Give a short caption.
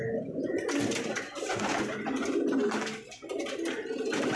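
Domestic pigeons cooing in a loft.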